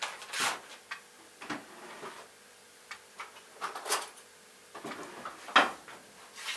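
Kitchen utensils and a packet being handled: scattered knocks, clatters and rustles, the loudest knock about five and a half seconds in.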